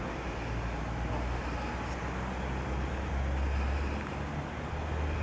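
Steady low outdoor rumble under a faint even hiss, swelling slightly about three and a half seconds in.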